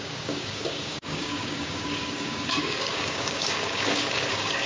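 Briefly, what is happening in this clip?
Chickpeas cooking in water in a metal pot, stirred with a wooden spoon: a steady watery sound.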